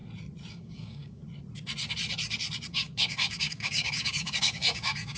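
Tip of a liquid glue bottle scratching and rubbing across paper as glue is spread along the edge. It is faint at first, then becomes a rapid run of scratchy strokes from about one and a half seconds in.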